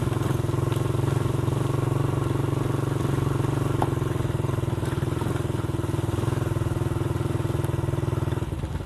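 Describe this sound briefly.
Motorcycle engine running steadily while riding.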